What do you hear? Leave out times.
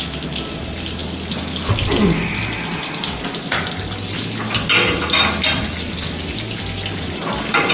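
Water running and splashing steadily out of a rusted blast valve onto a concrete floor.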